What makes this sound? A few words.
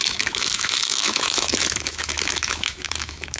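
candy wrapper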